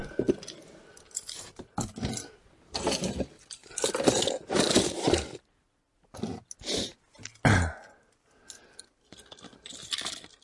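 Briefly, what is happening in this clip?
Fishing lures and tackle being handled: irregular rustling, scraping and small clicks as large soft-plastic pike baits and their rigged hooks are picked up and laid out, in short bursts with pauses between.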